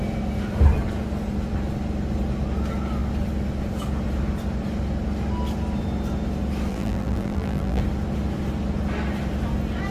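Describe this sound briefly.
Interior of a Kawasaki Heavy Industries C151 metro train braking into a station: the traction motor whine falls in pitch over the running rumble.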